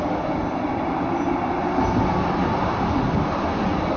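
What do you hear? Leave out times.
Tram running along street track, heard from inside.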